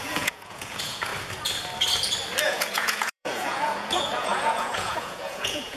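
A basketball being dribbled on a hardwood court in an echoing hall, with players and spectators shouting. The sound drops out for an instant about three seconds in.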